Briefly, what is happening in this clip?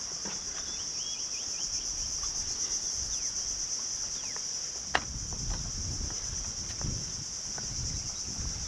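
Steady high-pitched drone of an insect chorus, unbroken throughout.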